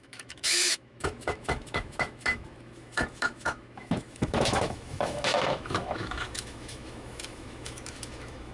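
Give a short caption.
Cordless impact driver run in short bursts on bolts of a Honda VFR800 V4's cylinder head, amid metal clinks of bolts and tools against the aluminium head.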